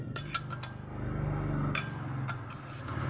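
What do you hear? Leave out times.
Steel hand tools clinking and knocking against a scooter's CVT clutch assembly and the concrete floor, a dozen or so sharp clinks.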